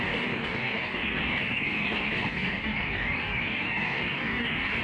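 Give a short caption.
Passenger train running past on the rails: a steady, unbroken rolling noise of wheels on track.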